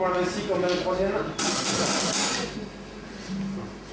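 A voice, then a short hissing burst of noise about one and a half seconds in, lasting under a second; the sound then drops to a quieter level.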